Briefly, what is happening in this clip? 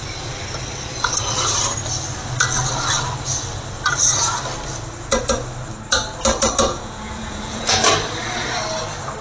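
Long metal spoon stirring mutton and water in an aluminium cooking pot, clinking against the pot's sides and bottom over and over.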